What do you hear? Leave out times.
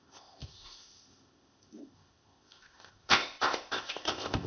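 A tarot deck being shuffled by hand, the cards flapping and clicking against each other in short bursts.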